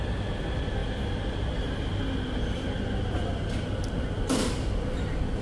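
Purple Line electric metro train running, heard from inside the carriage: a steady rumble with a faint steady high whine over it. A single sharp knock sounds about four seconds in.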